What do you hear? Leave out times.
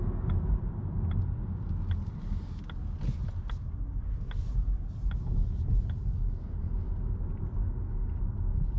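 Tyre and road rumble inside the cabin of a Volvo EX30 electric car as it drives through town and slows down, with no engine note.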